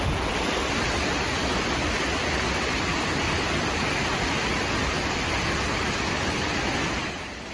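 Steady rush of water from waterfalls and a mountain river, with a brief low thump just after the start. The level drops to a quieter hiss near the end.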